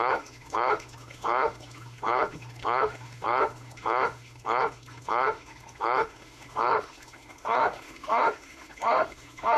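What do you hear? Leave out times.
Australian White's tree frog (dumpy tree frog) calling.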